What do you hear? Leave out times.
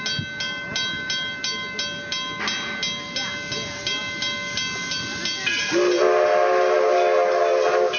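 Steam locomotive whistle sounding four blasts.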